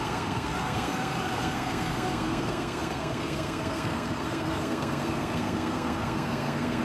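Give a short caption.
John Deere 6930 tractor's six-cylinder diesel engine working under load while pulling a reversible plough.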